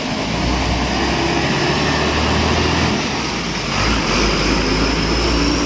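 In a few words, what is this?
bus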